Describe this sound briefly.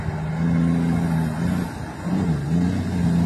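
Heavy tanker tractor-trailer's diesel engine pulling through a flooded mud track.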